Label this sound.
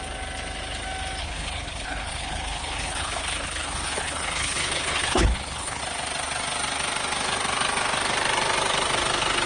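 diesel engine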